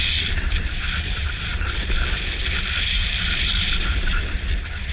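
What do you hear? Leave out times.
Skis carving and scraping over groomed snow at speed, a hiss that swells and fades with each turn, over a steady low rumble of wind on the camera's microphone. A couple of sharp knocks break in.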